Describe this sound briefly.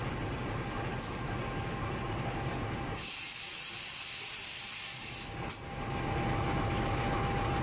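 Diesel-electric locomotive standing and idling, a steady drone with a constant whine, while metal clinks and taps sound at the bogie during its inspection.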